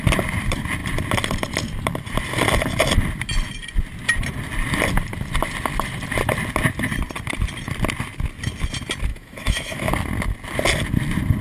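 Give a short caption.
A climber moving over loose rock: irregular crunching steps and sharp clicks of a trekking pole and ice axe tip striking the rock, with the rub of rope and clothing.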